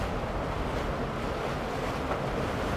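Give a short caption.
Steady rushing wash of boats moving through the water, with wind on the microphone.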